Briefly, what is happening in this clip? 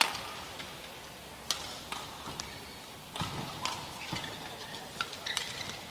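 Badminton rally.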